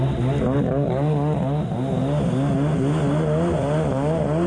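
1990 Kawasaki JS550SX stand-up jet ski's two-stroke twin running under way through a Coffman half-pipe exhaust, its pitch wavering up and down a couple of times a second.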